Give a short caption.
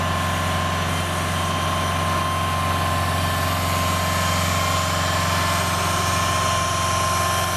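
Oshkosh M977 HEMTT truck's Detroit Diesel V8 running steadily at idle, with a steady high whine over the engine hum.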